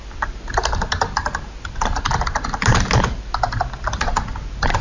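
Typing on a computer keyboard: an irregular run of key clicks, a few strokes louder than the rest, as a short line of code is keyed in.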